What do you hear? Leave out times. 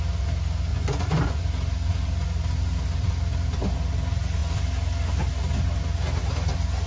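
Cauliflower florets sizzling in oil in a stainless steel pan, stirred with a silicone spatula that scrapes and taps against the pan, over a steady low hum.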